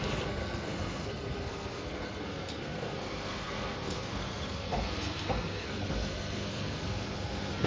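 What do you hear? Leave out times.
Automatic pouch-packing line machinery running.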